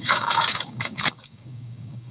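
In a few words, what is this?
book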